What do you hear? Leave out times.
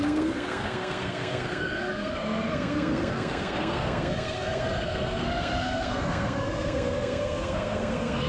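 Drift cars' engines revving in repeated rising sweeps while their tyres squeal through long slides.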